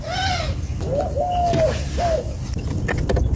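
A bird calling four times, each call a short note that rises then falls, then a few sharp clicks near the end.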